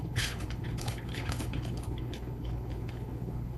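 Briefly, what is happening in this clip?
A wire whisk clinking and scraping against a glass mixing bowl in irregular taps as chocolate chips are stirred into batter.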